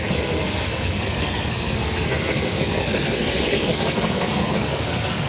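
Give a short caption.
Freight train boxcars rolling past at close range: a steady rumble of steel wheels on the rails, with no horn sounding.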